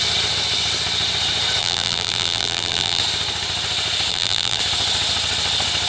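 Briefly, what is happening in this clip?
Engine-driven circular sawmill running steadily: a loud low engine drone under the saw blade's high whine, which shifts in pitch as it works through the wood.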